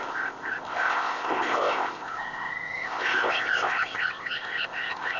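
A flock of birds calling in many short, hooked cries, growing into a dense overlapping chorus in the last two seconds. One long steady whistled note sounds about halfway through, over washes of noise that swell and fade like waves.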